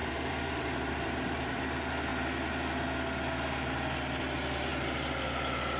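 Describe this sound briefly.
Caterpillar D6G crawler bulldozer's diesel engine running loud and steady as the machine pushes wet soil.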